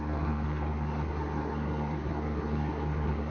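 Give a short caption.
Steady cabin noise of an Airbus A320 airliner in cruise, heard from a window seat.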